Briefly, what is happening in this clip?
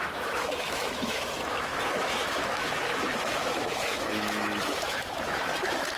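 Two golden retrievers wading through shallow water, splashing irregularly with each stride as they come closer.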